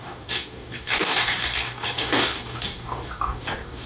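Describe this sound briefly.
Scattered faint clicks and rattles of a plastic dog puzzle feeder as a poodle puppy noses and paws at its sliding covers to get at kibble.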